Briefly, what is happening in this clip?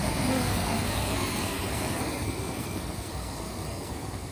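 Heavy work vehicle pushing through deep floodwater: low engine rumble under a loud rush and splash of water.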